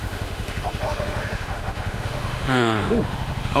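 Motorcycle engine idling with a steady, rapid low pulsing, with voices talking over it.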